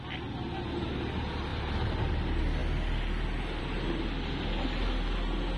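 Toyota Hilux Conquest pickup's diesel engine running close by as the crashed truck is moved: a steady low rumble that builds over the first two seconds and then holds.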